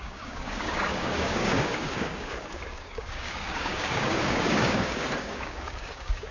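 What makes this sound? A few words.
ocean waves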